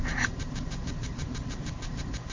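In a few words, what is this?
hum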